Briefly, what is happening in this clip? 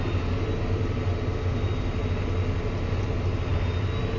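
John Deere 8300 tractor's diesel engine running steadily under way, heard from inside the closed cab: a low hum with a faint high whine above it.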